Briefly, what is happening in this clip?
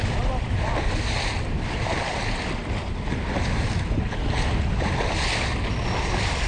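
Wind buffeting the microphone, with water washing along the hull of a small fishing boat trolling. A steady low rumble runs underneath, and the noise swells and eases in gusts.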